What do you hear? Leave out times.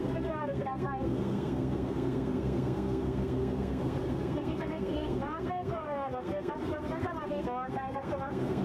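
Cabin sound of a DHC-8 Q400's Pratt & Whitney PW150A turboprops running at taxi power: a steady drone made of several tones.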